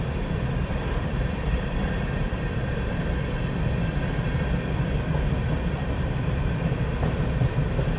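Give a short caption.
Freight train of covered cement hopper cars rolling past: a steady rumble of steel wheels on the rails.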